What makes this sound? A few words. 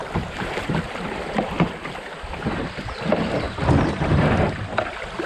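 kayak in stream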